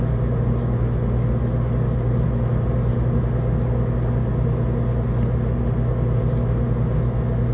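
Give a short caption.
Steady low hum with several even tones, from a running machine or appliance.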